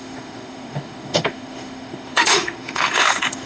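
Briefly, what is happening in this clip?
Handling noise from an aluminium-cased Kia vaporizer and its power cord: a few isolated light clicks.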